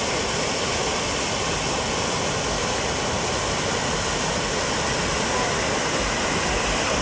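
Water rushing steadily over a low concrete weir, a continuous even wash of white-water noise.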